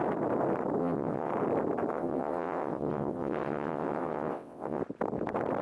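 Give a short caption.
Wind buffeting the camera microphone in loud, gusty rushes, dropping out briefly a few times.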